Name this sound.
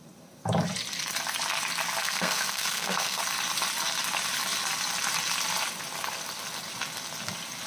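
frying food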